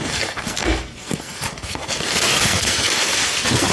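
Paper and a cardboard box being handled. A couple of knocks come about a second in, then a steady rustling of packing paper from about halfway through.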